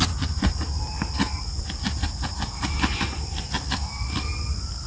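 Felting needle jabbing repeatedly through loose wool into a foam pad: a quick, irregular run of soft clicks, a few a second. Insects buzz steadily in the background.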